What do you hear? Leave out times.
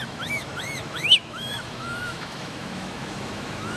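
Baby macaque crying.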